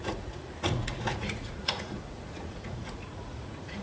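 A few light clicks and knocks as a Porsche 944 Brembo brake caliper is handled against the steel mounting tabs on a spindle; the sharpest click comes about two seconds in.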